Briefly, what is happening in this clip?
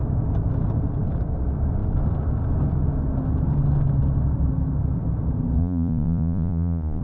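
Lorry driving along, a steady low rumble of engine and road noise.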